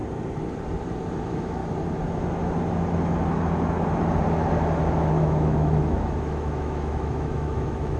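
A distant engine drone that swells to its loudest about six seconds in, then drops back, as of a motor passing by.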